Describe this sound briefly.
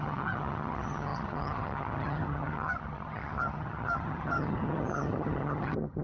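Steady wind noise on the microphone.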